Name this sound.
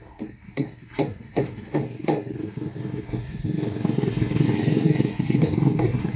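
motorcycle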